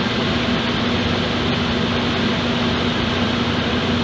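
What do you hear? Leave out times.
A steady mechanical hum with hiss and one low, constant droning tone, unchanging throughout.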